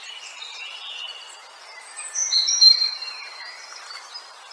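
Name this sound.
birds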